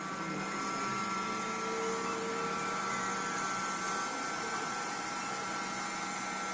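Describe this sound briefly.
HBS-S3040 desktop CNC router milling chemical wood with a ball-nose end mill: a steady high machine whine made of several held tones, with lower tones rising and falling as the cutter moves along the part.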